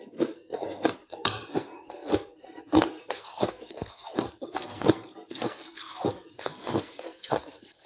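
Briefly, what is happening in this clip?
A person biting and chewing mouthfuls of crunchy shaved ice, a continuous run of rapid, sharp crunches.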